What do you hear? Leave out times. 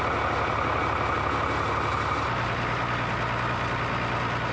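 Diesel engine of an irrigation pump set running steadily.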